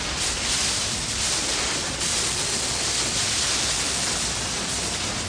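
Sustained loud rushing crash noise of an Embraer EMB 120 Brasilia turboprop tearing through trees and across the ground after impact. It is a dense, steady roar with no let-up.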